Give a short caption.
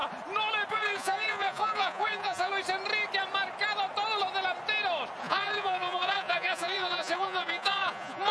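Television football commentary: a man speaking quickly and continuously in Spanish, with no pauses.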